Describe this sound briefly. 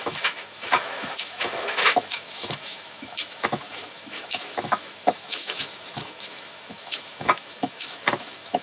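Hand stamping: a clear acrylic stamp block tapped on an ink pad and pressed onto small cardstock squares, with the paper pieces handled in between. It gives a run of light, irregular taps and clicks.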